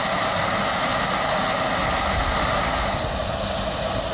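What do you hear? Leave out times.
Low rumbling noise.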